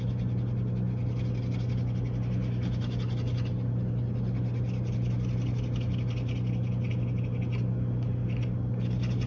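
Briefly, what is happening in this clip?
Hand burnisher rubbed rapidly back and forth along the edge of a vegetable-tanned leather cutout: a fast, even scratchy rubbing as the edge is burnished smooth. A steady low hum runs underneath.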